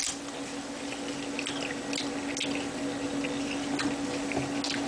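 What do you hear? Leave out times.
A person biting into and chewing a dried aji panca chilli pod.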